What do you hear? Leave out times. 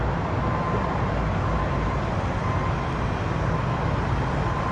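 Steady road traffic noise mixed with the low running of diesel engines.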